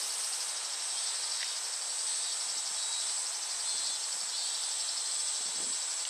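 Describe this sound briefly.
Cicadas singing in the trees.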